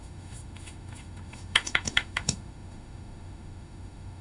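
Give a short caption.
Small plastic makeup jars and compacts clicking and tapping against a glass dish.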